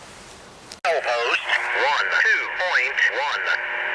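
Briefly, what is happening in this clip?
A voice transmission over a handheld railroad scanner radio, narrow and tinny.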